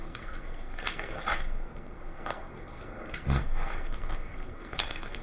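Foil trading-card pack wrappers crinkling and tearing as packs are opened and cards handled, in scattered irregular rustles and clicks.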